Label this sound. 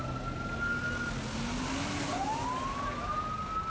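street traffic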